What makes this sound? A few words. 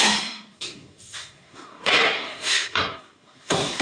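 hand saw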